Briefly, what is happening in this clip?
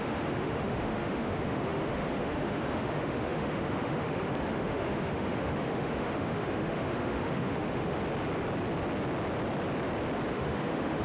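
Microlight trike's engine and propeller running steadily in flight, very loud and unchanging, with air rushing over the microphone from the open cockpit.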